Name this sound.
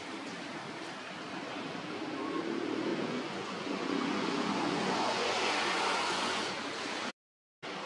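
ambient noise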